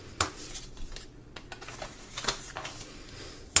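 Bone folder rubbed along score lines on cardstock to burnish the folds, with the card handled on a wooden tabletop: light rustling broken by about five brief scrapes and taps.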